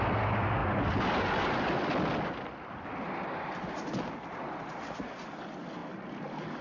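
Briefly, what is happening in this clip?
Film sound of a huge shark crashing onto the stern of a wooden fishing boat.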